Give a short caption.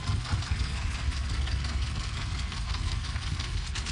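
Old diesel tractor engines running at idle with a steady low rumble and knocking.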